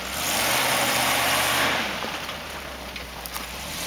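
Land Rover Defender 90's engine working at low speed as the truck crawls over a rocky mound, the note swelling louder for about a second and a half near the start, then easing back.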